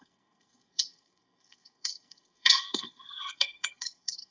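Metal utensils clinking and scraping against the Instant Pot's stainless steel inner pot as cooked chicken is cut up in it: a string of short, sharp clinks, the loudest cluster about three seconds in.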